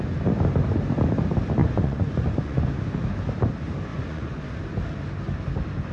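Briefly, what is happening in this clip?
Fireworks going off in quick succession, a dense run of pops and bangs over heavy wind rumble on the microphone.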